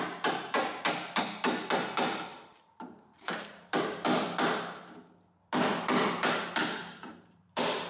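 Hammer driving a chisel to chip thick body filler (bog) out of a Holden Torana's steel body panel. Runs of quick, sharp strikes come about four a second, broken by three short pauses.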